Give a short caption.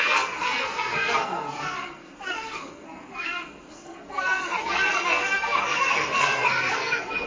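A crowd of young children in a classroom calling out at once, many high voices overlapping, while they raise their hands to be picked.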